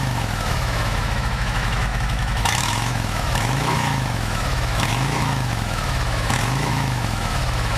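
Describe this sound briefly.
Harley-Davidson Road Glide Special's Milwaukee-Eight 114 V-twin idling through new S&S slip-on mufflers, blipped several times so the pitch rises and falls.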